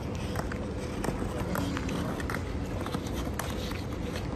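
Skateboard ridden on asphalt: a handful of sharp clacks, the strongest about two seconds in, over a steady outdoor rumble.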